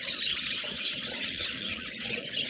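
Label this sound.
budgerigar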